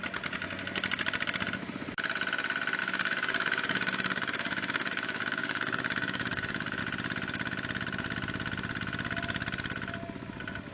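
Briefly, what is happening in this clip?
Kubota ZT155 walking tractor's single-cylinder diesel engine running hard, pulling a loaded trailer through sticky mud while its mud-caked drive wheels churn and slip.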